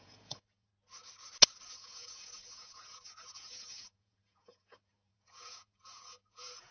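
Hand-held cloth rubbing over the finished surface of an ebonised ash bowl on a stopped lathe. The scratchy rubbing comes and goes in strokes, with a small click just before one second and a sharp click about one and a half seconds in.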